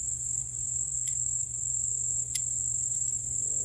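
Steady high-pitched chorus of insects, typical of crickets, with two faint sharp clicks about one and two and a half seconds in from pruning shears snipping pepper stems.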